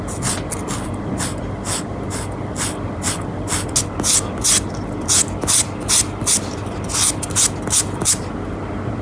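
Purple sanding sponge rubbed in short scraping strokes over a black rubber scale-model tyre, about two strokes a second, the strokes growing louder partway through and stopping about a second before the end.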